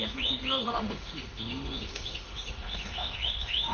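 A bird calling a rapid, steady series of short chirps, each falling in pitch, about five a second.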